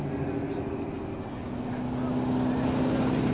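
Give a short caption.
Squatted pickup truck's engine and exhaust droning as it drives past.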